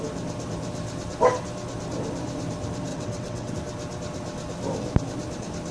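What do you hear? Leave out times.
A dog barking in short single barks.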